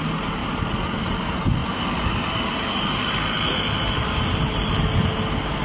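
Vertical hay baler's power unit running with a steady mechanical hum, a dull knock about two seconds in.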